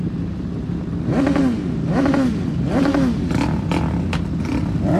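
Racing motorcycle engines revved in place at the drag-race start line, each rev blip rising and falling in pitch about once a second over a steady running engine. Several sharp cracks come in the second half.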